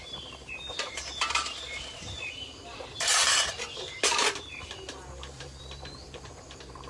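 Aluminium cookware clattering: a metal ladle, bowl and pot lids knocking and scraping together, with three louder clanks about one, three and four seconds in.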